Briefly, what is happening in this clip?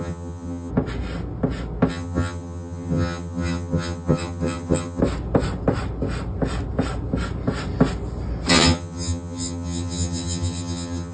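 Soft pastel stick dabbing and stroking on watercolour paper.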